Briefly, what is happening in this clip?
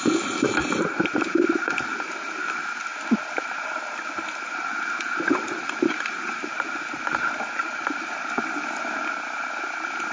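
Muffled underwater sound through a camera's waterproof housing.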